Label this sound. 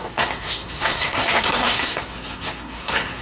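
paper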